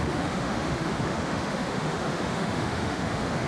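Muddy floodwater of a river in flood rushing past, a steady, even rush of water with no let-up.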